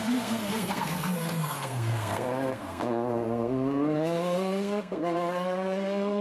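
Skoda Fabia R5 rally car on a loose, dusty stage road. Its engine revs fall as it slows for a bend, then climb as it accelerates away, with quick gear changes about two and a half and four and a half seconds in and again near the end. There is a hiss from the tyres on the loose surface.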